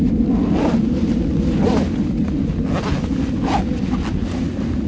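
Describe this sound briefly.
Steady wind rumble on the microphone, with scattered rustles and short zipper pulls as an Aerostich R3 one-piece riding suit is zipped up, front and legs.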